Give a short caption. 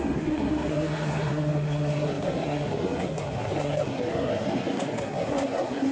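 A D20E diesel locomotive passes close by.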